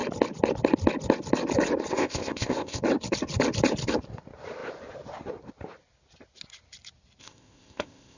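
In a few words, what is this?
drill bit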